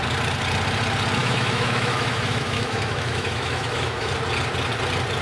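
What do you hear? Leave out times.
Homemade tractor's engine idling steadily.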